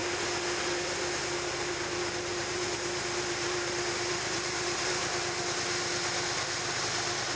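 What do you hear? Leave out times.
GE P32AC-DM diesel-electric locomotive pulling a commuter train out of the station.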